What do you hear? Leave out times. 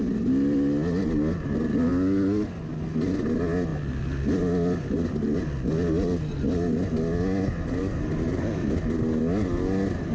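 Yamaha 250 two-stroke dirt bike engine being ridden hard, revving up and falling off again and again as the throttle is worked and gears change.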